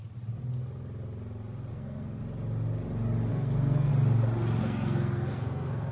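Low engine rumble of a motor vehicle, swelling to its loudest about three and a half to four and a half seconds in and then easing off, like a vehicle passing by.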